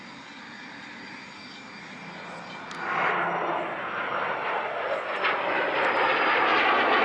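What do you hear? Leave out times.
The Cessna Citation CJ3's twin Williams FJ44-3A turbofans, first a steady, moderate jet whine with the aircraft on the ground.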